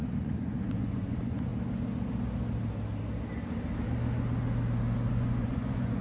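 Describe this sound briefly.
Bugatti Veyron's quad-turbocharged 8.0-litre W16 engine idling and crawling at low speed with a steady low hum.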